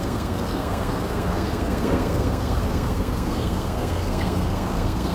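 Water curtain fountain running: many thin streams of water falling from an overhead rim and splashing down steadily.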